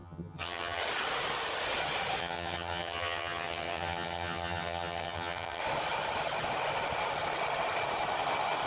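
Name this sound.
jigsaw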